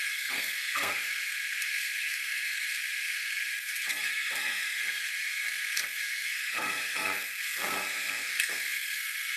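Aerosol can of self-etching primer, fitted with a trigger grip, spraying in a series of short bursts. Under it runs the steady hiss of a ventilation fan.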